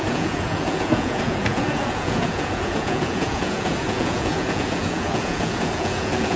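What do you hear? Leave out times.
Steady rumbling, clattering background noise of a factory floor.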